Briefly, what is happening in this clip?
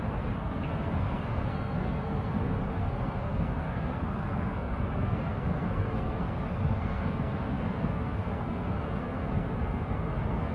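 Steady, even rumble of the ro-pax ferry Mecklenburg-Vorpommern's engines and propeller wash as the ship comes in to berth close past the shore.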